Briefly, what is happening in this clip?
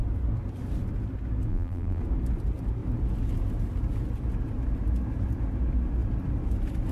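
Car driving along a road, its engine and tyre noise heard from inside the cabin as a steady low rumble.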